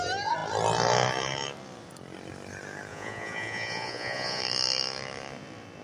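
Engine of a low-flying microlight trike droning overhead, loudest about half a second in, then holding steady with its pitch sinking slightly as it passes.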